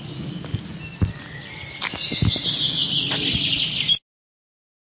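Woodland birds chirping, with a busier high trilling chorus in the second half, and a few low thumps. The sound cuts off suddenly about four seconds in.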